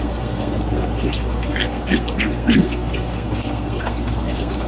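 Close-up chewing and lip-smacking of a mouthful of flatbread and oven-baked chicken, a run of small irregular wet clicks.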